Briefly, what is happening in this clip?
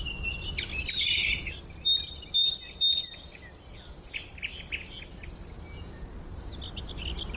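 Several songbirds chirping and trilling, calls overlapping.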